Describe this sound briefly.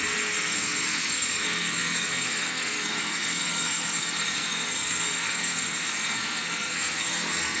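Log sawmill running and sawing through wood.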